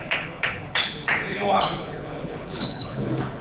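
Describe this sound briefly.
A table tennis ball clicking off bat and table.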